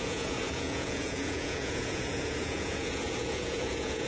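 Steady, even running noise of a parked private jet on the apron, a continuous rumble and hiss with no breaks.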